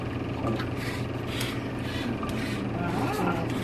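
Steady low room hum with a few light clicks in the first two seconds and faint murmured voices about three seconds in.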